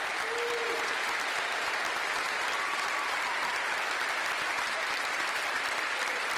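Large theatre audience applauding steadily, a couple of short calls rising above the clapping.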